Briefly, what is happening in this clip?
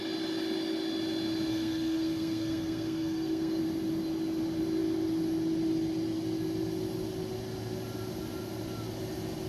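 Jet engines of a Boeing 767-300 freighter running at low taxi power as the aircraft rolls past.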